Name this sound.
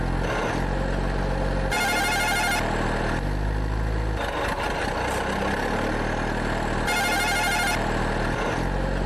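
soundtrack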